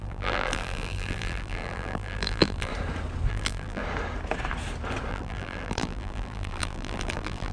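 Mountain bike riding rough singletrack: scattered clicks, rattles and knocks from the bike over the trail, with a sharper knock about two and a half seconds in, over a steady low rumble.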